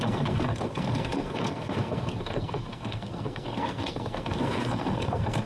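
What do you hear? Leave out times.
Hands working wiring down into a plastic RV dash panel: irregular clicks, small plastic knocks and rustling of wires.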